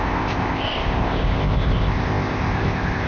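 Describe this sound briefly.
Steady city traffic noise: the constant rumble of cars and buses on a busy road.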